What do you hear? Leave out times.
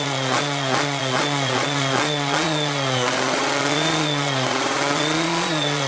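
Yamaha F1ZR's two-stroke single-cylinder engine being revved on the throttle.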